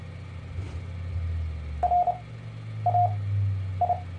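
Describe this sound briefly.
Morse code played by the Just Learn Morse Code program as a 700 Hz tone.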